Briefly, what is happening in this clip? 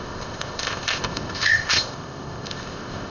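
Metallic clicks and clacks of a pistol being handled and loaded. A few light clicks come first.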